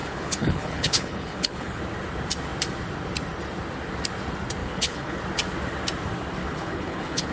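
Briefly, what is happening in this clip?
GE diesel-electric locomotives (Union Pacific C44-9W and C40-8W, 16-cylinder 7FDL engines) idling at a standstill with a steady low hum.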